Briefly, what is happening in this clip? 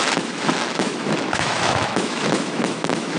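Aerial fireworks display.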